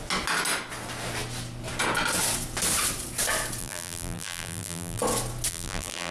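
Steel forge tools (tongs and pokers) clinking and clattering against each other and the forge in a quick, irregular string of metallic clanks, over a steady low hum.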